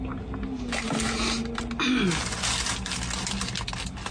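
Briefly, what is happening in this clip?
A paper burger wrapper crinkling and rustling in the hands.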